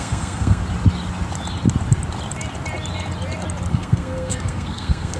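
Drinking water from a plastic bottle: soft, irregular low gulps and knocks spread over several seconds.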